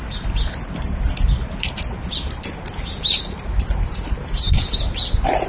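Birds chirping, many short high chirps in quick succession over a low rumble, with a single low thump a little before four and a half seconds in.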